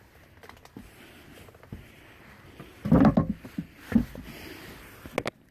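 Thumps and knocks of a person clambering over attic joists and boards, loudest a little past the middle, with a single sharp knock near the end; faint rustling in between.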